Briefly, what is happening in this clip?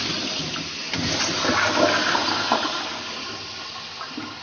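Kohler Kingston wall-hung toilet flushing through its chrome flushometer valve.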